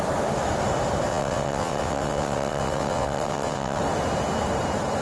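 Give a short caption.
Steady mechanical drone with a constant hum, unchanging in level throughout.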